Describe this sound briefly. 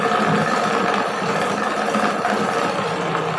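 Electric countertop blender motor running steadily, chopping fibrous banana stem heart in water.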